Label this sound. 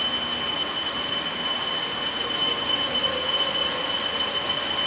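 altar bell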